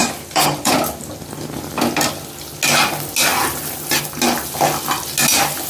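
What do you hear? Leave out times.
Spatula scraping and stirring cashews and dried red chillies in a non-stick kadai, with irregular strokes. Butter sizzles underneath as the cashews roast.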